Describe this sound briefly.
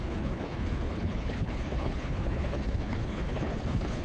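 British Rail Class 50 diesel-electric locomotive's English Electric V16 engine running steadily as it approaches, with wind rumbling on the microphone.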